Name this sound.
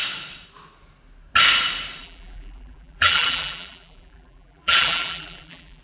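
barbell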